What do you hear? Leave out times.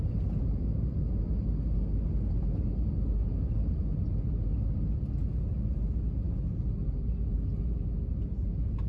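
Cabin noise of an Airbus A320-232 on final approach: a steady low rumble of engines and airflow.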